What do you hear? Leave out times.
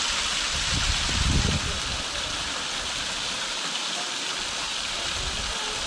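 Small waterfall splashing steadily down a rock face: a constant hiss of falling water.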